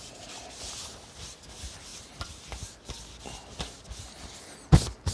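A cloth rubbing over a bowling ball's surface as it is wiped by hand, a soft hiss with scattered small clicks and taps of handling. Two sharp knocks about four and a half seconds in, half a second apart.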